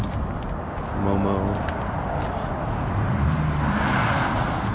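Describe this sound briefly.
Outdoor car-meet ambience.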